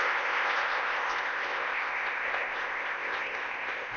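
Congregation applauding: steady clapping from many hands that eases off slightly toward the end.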